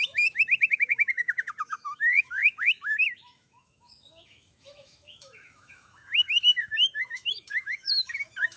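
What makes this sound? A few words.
shama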